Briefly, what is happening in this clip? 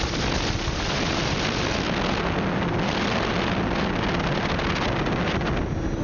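TBS Discovery quadcopter's electric motors and propellers whining steadily with heavy wind rush, heard from the onboard camera.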